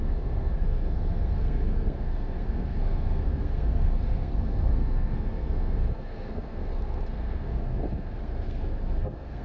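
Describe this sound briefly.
Steady low rumble of a ship's engines while the ship is under way, mixed with wind buffeting the microphone, and a faint machinery hum over it.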